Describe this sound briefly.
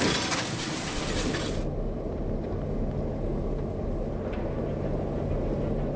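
Heavy farm machinery running, a steady low engine rumble with a droning hum.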